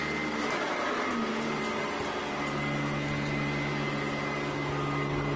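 Sanitaire SC899 commercial direct-air upright vacuum running on carpet, a steady motor hum with a high whine. Its pitch shifts briefly about a second in, then settles into a steadier, deeper hum.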